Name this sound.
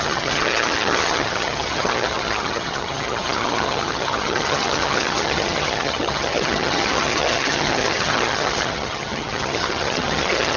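boat paddling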